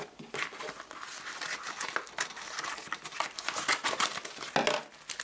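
Scissors snipping through a plastic mailing bag, the plastic crinkling and rustling as it is cut and handled, in irregular crackles. One sharper, louder click comes just under five seconds in.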